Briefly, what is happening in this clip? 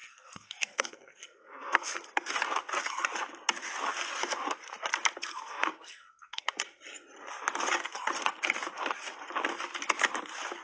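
Crunching and chewing of refrozen crushed ice mixed with milk powder, close to a clip-on microphone. Long runs of dense crackling crunches are broken by three short pauses.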